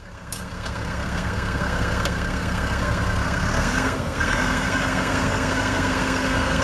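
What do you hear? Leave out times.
The Cummins 4DT3.9 3.9 L turbo diesel of a 1995 Vermeer V8550 plow/backhoe runs steadily.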